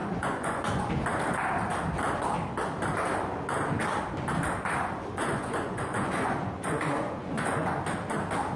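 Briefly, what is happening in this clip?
Table tennis rally: the ball clicks off the bats and the table in a steady back-and-forth.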